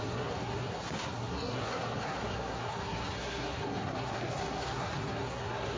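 Steady low hum and background din of a fish shop, with one sharp knock about half a second in and a lighter one near the end of the trimming; the knife cutting the tuna loin is not clearly heard above it.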